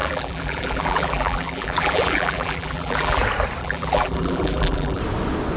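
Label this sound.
wading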